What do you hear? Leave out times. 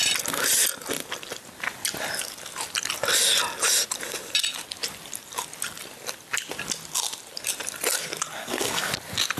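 Close-miked eating sounds: a metal spoon and fork scraping and clicking against a glass bowl of rice-vermicelli soup, with slurping and chewing.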